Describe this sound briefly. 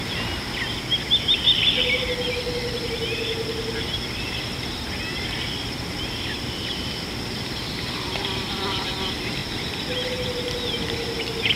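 Steady high-pitched buzz of insects.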